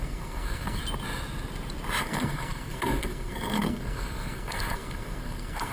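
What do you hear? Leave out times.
A few knocks and a sharp click from handling gear in a small aluminium boat, as the landing-net pole and measuring tape are moved about, over a faint steady background.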